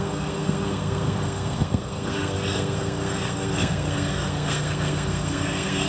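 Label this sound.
cloth wiping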